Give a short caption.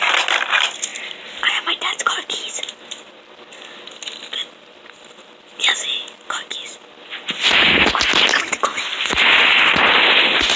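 Phone microphone handling noise: scraping, rubbing and knocks as the phone is moved about against clothing.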